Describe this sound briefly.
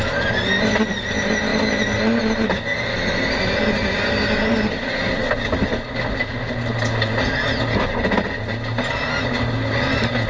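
Race car engine under full racing load, heard from inside the cockpit, its pitch climbing and dropping again and again as it is driven hard on a loose dirt track.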